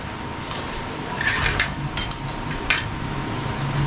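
Metal forks clinking against ceramic plates as they are set down on a table, a few light clinks spread out over a steady low hum.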